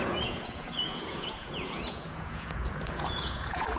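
Small birds chirping in short notes that glide up and down, over quiet outdoor ambience. Near the end comes a brief splash as something drops into the water.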